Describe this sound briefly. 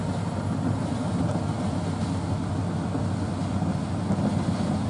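Hitachi hydraulic excavator's diesel engine running with a steady, even hum.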